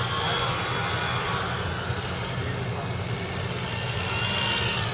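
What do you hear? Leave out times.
Small electric RC model airplane (a Yak) flying, its motor and propeller whining and shifting in pitch with throttle changes, over a steady low hum.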